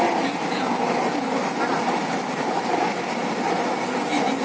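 Metro train running along an elevated track, heard from inside the carriage: a steady rolling and running noise.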